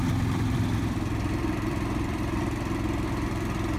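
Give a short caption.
Irregular metal clinks and knocks of tire irons working a truck wheel.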